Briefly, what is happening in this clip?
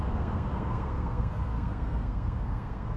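Steady city street traffic noise with a low rumble.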